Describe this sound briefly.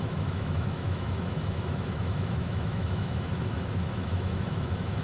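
Airbus A320 cockpit noise: a steady, even low rumble of airflow and engines, with no distinct events.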